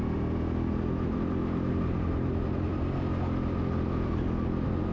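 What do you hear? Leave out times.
Go-kart engine heard from on board at racing speed, its pitch rising and falling as the kart accelerates along the straights and slows for the corners.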